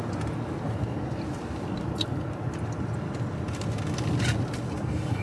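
Steady low road and engine rumble of a car driving along a country road, heard from inside the cabin, with a few light ticks.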